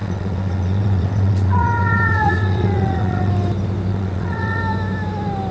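Stray cats caterwauling in a face-off, a threat between two cats: two long, slowly falling yowls, the first about one and a half seconds in and a longer one from about the middle, over a steady low hum.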